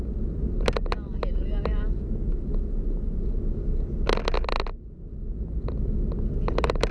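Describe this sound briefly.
Car interior noise while driving at town speed: a steady low rumble of engine and tyres on the road, with frequent small clicks and knocks. Voices are heard at times over it.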